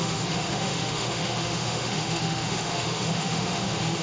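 Tap water running steadily into a sink: a constant hiss with a low hum underneath.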